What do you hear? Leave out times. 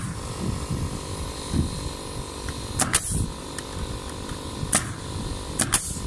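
Pneumatic framing nailer driving nails through plywood subflooring into the joists.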